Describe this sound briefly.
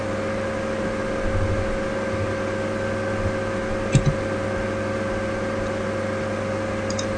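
Steady electrical hum with a faint constant tone, typical of a computer recording setup.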